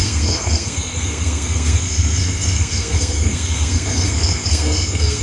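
A cricket chirping in runs of short, evenly spaced pulses, about four a second, with pauses between the runs, over a steady low rumble.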